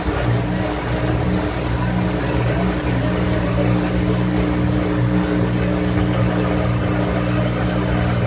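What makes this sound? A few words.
washing machine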